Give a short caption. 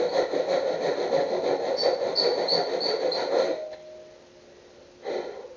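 A hand tool worked against a wooden board, making a continuous scraping noise.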